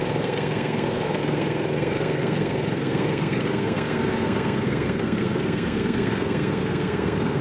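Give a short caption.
John Deere D120 riding lawn mower running steadily under load as it mows grass.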